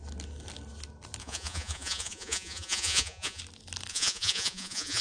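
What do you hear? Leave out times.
Trading-card pack wrapper crinkling and crackling as fingers pick and tear at its sealed end to open it.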